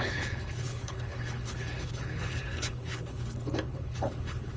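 Hand tools working a stubborn, soft brass air-line fitting under the coach: a few faint metallic clicks and knocks over a steady low hum, the brass crumbling as it is gripped.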